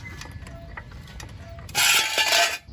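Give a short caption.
Tool sounds of jacking up a pickup to take a wheel off.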